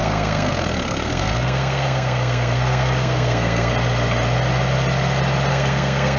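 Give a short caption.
1994 Case 1845C skid steer's four-cylinder diesel engine running steadily.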